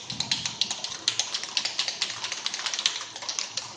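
Aerosol can of penetrant-testing developer being shaken hard, its mixing ball rattling in quick sharp clicks, to stir the settled developer powder back into suspension before spraying.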